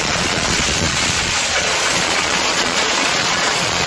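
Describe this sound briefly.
Heavy downpour of rain mixed with hail in a strong wind: a loud, dense, steady roar, with deep gusts buffeting the microphone now and then.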